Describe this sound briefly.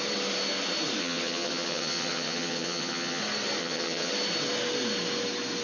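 Bissell CleanView OnePass upright bagless vacuum running on carpet: a steady roar with a constant high whine, its lower hum wavering up and down as it is pushed back and forth.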